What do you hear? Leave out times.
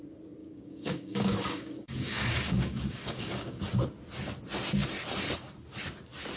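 A chef's knife chopping onion on a wooden cutting board, a few sharp chops.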